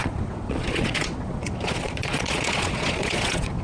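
Cardboard boxes and plastic bags of parts being handled: irregular rustling, crinkling and small clicks.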